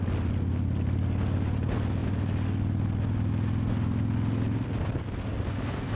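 Harley-Davidson V-twin motorcycle engine running steadily while riding, with wind noise on the helmet-mounted camera. The engine note weakens a little about four and a half seconds in.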